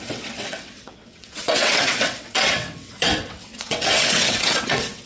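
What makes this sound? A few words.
metal tool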